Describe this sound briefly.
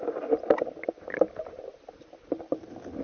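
Water sloshing and churning around a camera held underwater, with irregular knocks and clicks as hands and camera move against stones on the streambed.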